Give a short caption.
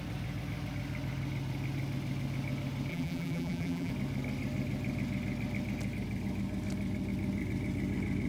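Chevrolet ZZ4 350 small-block V8 idling steadily in a custom 1956 Chevy C10 pickup, with a single sharp click late on.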